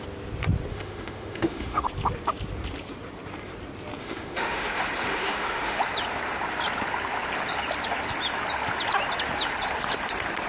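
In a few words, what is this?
birds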